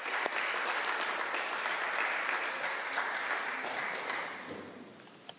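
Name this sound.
applause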